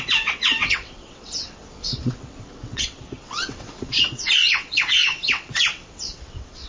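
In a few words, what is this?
myna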